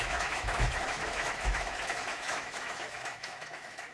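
Audience applauding, many hands clapping at once, dying down near the end.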